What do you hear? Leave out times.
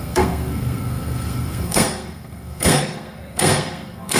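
Hammer blows on a steel driver seated in a valve-seat pocket of a Toyota 2F cylinder head, tapping in a hardened steel valve seat insert.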